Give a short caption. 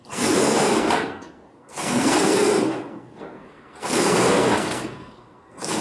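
Slatted roller shutter being hauled up by its pull strap in about six strokes, each one a rattling clatter of the slats winding onto the roller. The last stroke is weaker.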